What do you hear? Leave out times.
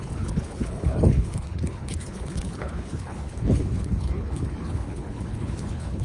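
Wind buffeting the phone's microphone as a low, uneven rumble, over the sound of city street traffic.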